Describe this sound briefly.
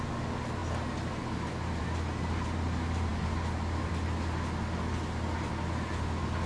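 Steady low hum of a dairy milking system running: the vacuum pump drones continuously while the milking units work.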